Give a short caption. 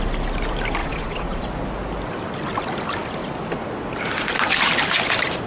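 Shallow water splashing and trickling as lions wade with a roan antelope kill.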